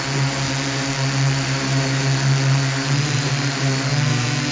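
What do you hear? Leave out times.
Electric motors and propellers of a small remote-controlled aircraft, heard up close from on board as it hovers.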